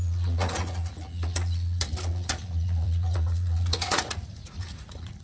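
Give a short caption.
A litter of puppies suckling at their mother.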